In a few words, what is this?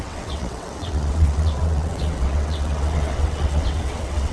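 car engine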